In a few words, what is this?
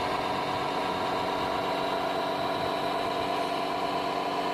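engine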